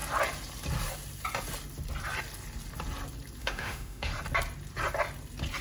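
Black plastic spatula stirring thick potato and chicken-liver chili sauce in a nonstick wok, scraping and sloshing in about ten irregular strokes over a low steady hiss from the hot pan.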